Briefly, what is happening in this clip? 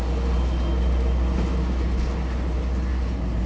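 Inside an ADL Enviro400H MMC hybrid double-decker bus on the move: a steady low drivetrain rumble with scattered rattles from the cabin.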